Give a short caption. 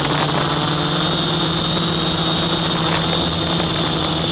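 Quadcopter's electric motors and propellers buzzing steadily, picked up by its own onboard camera in flight, with a thin high whine over the top.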